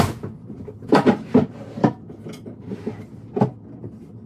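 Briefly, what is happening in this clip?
Scattered knocks and clatter of household things being handled, shut and set down while cleaning a room, a dozen or so sharp strikes at uneven intervals.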